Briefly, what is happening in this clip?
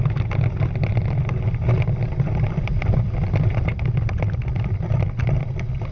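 Water rushing and spraying along the hull of a Prindle 16 catamaran sailing fast, with wind on the camera microphone, heard as a steady low rumble.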